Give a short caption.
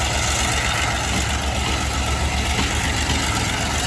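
Freight train rolling slowly past over a steady low diesel engine hum, its wheels clicking over rail joints.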